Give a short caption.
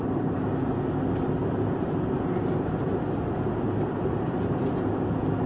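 Steady cabin noise inside a CRJ-700 regional jet in flight: rushing air and the drone of its rear-mounted General Electric CF34 turbofans, with a constant low hum.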